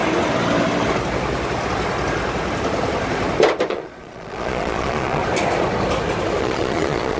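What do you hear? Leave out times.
Busy street traffic and engine noise.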